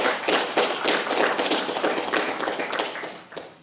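Audience applause: many hands clapping, dying away near the end.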